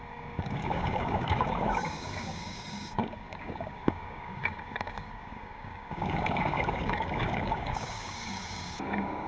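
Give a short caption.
A surface-supplied diver breathing underwater.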